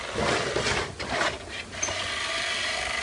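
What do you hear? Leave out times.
A few light clicks and knocks.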